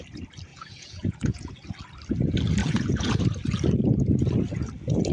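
Shallow lake water trickling and splashing around a wire keep basket of rudd as it is pulled and handled in the shallows. It grows much louder about two seconds in.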